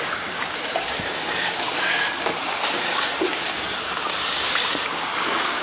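Water lapping and splashing against the hull of a small fishing boat rocking in a wake, with a few light knocks.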